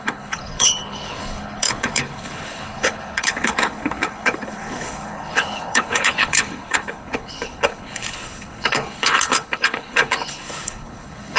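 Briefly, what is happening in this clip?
Steel wrenches clinking and clicking on the bolts and metal housing of a grain pump during maintenance: irregular clusters of sharp metallic clicks and taps, some with a brief ring.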